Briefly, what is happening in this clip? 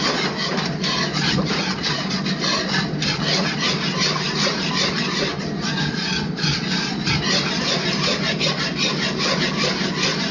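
Wire whisk stirring thickening milk gravy in a saucepan: steady scraping and swishing of the whisk against the bottom of the pan.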